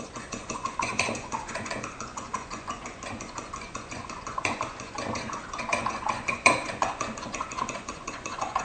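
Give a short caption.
Fork beating eggs in a ceramic bowl: fast, uneven clicking and scraping of the fork against the bowl.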